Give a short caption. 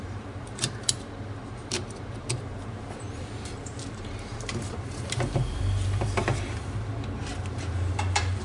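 Light clicks and taps of a disassembled smartphone's metal frame and circuit board being handled on a workbench.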